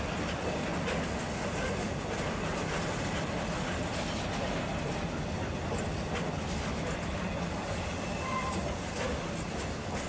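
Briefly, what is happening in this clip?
Container freight train's loaded flat wagons rolling past at close range: a steady rumble of steel wheels on the rails.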